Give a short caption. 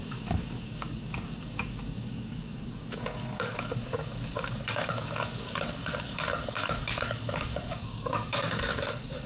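Baking soda fizzing in an acidic citric acid solution in a drinking glass: a steady hiss of bubbles as the acid and base react. A metal spoon clinks against the glass now and then.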